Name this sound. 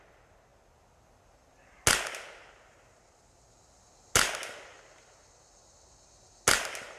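rifle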